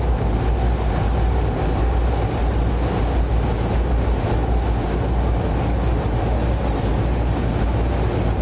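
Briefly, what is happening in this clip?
Steady low engine rumble of a moving river cruise boat, heard from on deck, with a continuous rushing wash of wind and water over it.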